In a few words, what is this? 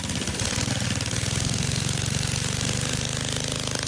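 small engine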